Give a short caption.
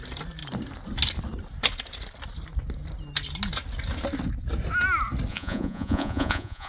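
A rake scraping and knocking through dry, stony soil, with several sharp knocks of the tines on stones.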